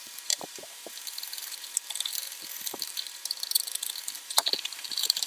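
A modelling tool rubbing inside a leather holster, burnishing the sealed interior to lay down the rough fibres: irregular scratchy strokes that grow busier in the second half, with a few light clicks.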